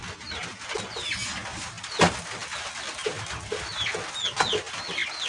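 Young chickens peeping repeatedly, many short high cheeps that fall in pitch, with a single sharp knock about two seconds in.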